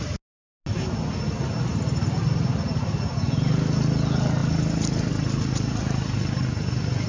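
Outdoor background noise dominated by a steady low motor hum, which gets louder about three seconds in. The sound cuts out completely for about half a second near the start.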